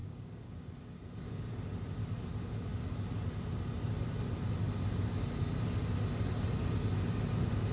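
Steady low rumble with a hum, like an engine running, growing gradually louder from about one and a half seconds in.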